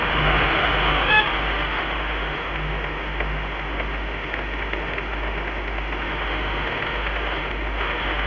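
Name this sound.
hiss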